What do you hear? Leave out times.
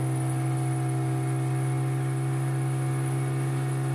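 Outboard motor of a small river boat running steadily at cruising speed, a constant loud drone.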